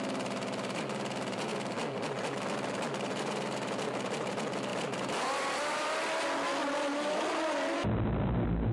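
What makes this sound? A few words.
motorcycle engine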